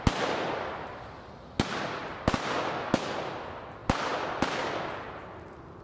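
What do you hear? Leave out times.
Weco Headbanger firecracker string going off.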